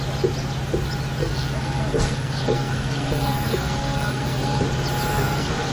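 Birds chirping, with short calls repeated about twice a second, over a faint steady low hum of a distant diesel locomotive approaching. The hum grows slightly toward the end.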